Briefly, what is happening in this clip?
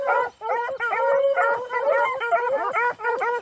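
A pack of beagles baying as they run a rabbit. Many hound voices overlap in an almost continuous chorus, broken by short gaps.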